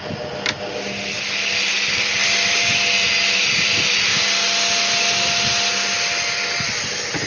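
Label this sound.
sander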